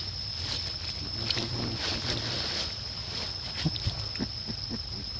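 Outdoor forest ambience: a steady high-pitched insect drone with a low hum underneath and scattered faint clicks.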